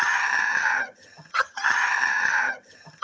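A man's shrieking, high-pitched laughter: three long squealing peals of about a second each, with short breaths between.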